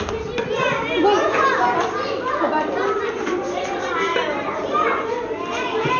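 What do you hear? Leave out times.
Many children's voices at once, shouting and calling out over each other in a steady hubbub while a team game is raced.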